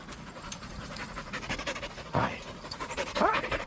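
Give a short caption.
Aussiedoodle puppy panting. Scattered clicks and knocks run throughout.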